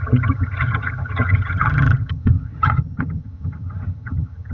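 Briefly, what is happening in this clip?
Water sloshing and slapping against the hull of a wooden Northeaster dory under way, with many short knocks from the boat.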